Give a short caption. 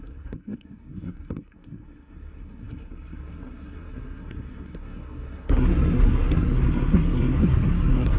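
Water churning and bubbling in a trout stocking truck's aerated tank, heard underwater as a muffled low rumble.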